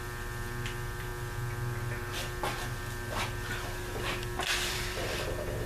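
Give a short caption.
A steady electrical hum.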